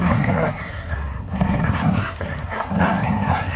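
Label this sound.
dog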